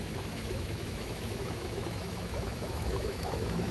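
Steady rushing noise of running water with a low, even hum beneath it; faint distant voices about three seconds in.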